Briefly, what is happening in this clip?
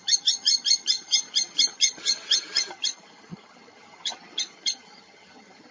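A bird calling.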